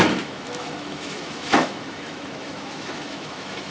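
Two loud metal clanks about a second and a half apart, from the wok and steel tray as the caramel-coated oranda puffs are emptied out and spread, over a steady background hum.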